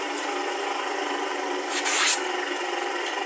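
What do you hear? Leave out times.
Freshly sharpened knife blade slicing through a sheet of paper in several short, crisp strokes, the test of a razor edge, over a steady background hum.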